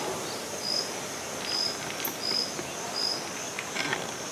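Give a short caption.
Steady high insect drone, like crickets.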